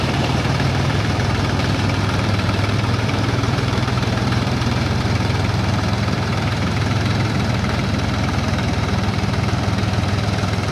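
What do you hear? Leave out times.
Mahindra DI diesel tractor engine running at low, steady revs as the tractor creeps along in first gear.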